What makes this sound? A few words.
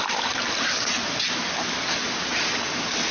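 water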